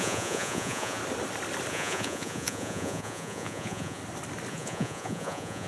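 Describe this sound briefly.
Wind on the microphone over a steady background hiss.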